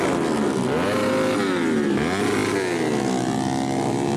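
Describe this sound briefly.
Several 150cc four-stroke supermoto engines racing, their pitch rising and falling as they rev through corners and pass.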